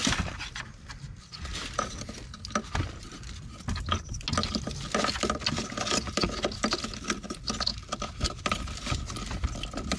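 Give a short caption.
Plastic connectors and loose wires of a Rostra cruise-control wiring harness being handled and plugged together at the accelerator pedal: many small irregular clicks, taps and rustles over a faint steady hum.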